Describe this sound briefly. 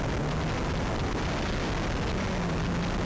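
Locost kit car's Ford Crossflow four-cylinder engine driven hard on a race circuit, its note rising and falling with the revs through gear changes. It is heard through loud, constant wind noise on the open-cockpit microphone.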